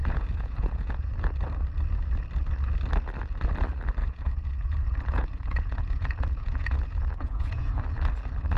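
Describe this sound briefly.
Wind rumbling on the camera microphone over the noise of a YT Capra AL enduro mountain bike riding fast down a dirt trail: tyres on dirt with frequent short knocks and rattles of the bike over bumps.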